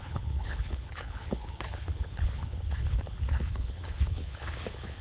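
Footsteps on a dirt path, a loose series of short knocks and scuffs, over a steady low rumble on the microphone.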